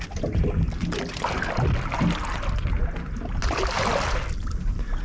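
Water lapping against a small boat's hull with wind on the open water, and a sharp click about three and a half seconds in.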